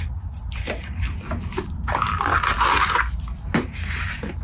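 Gloved hands rustling and scraping against a cardboard phone box while lifting the plastic wall charger out of its tray. The loudest stretch of rustling comes about halfway through, and there is one sharp click a little later.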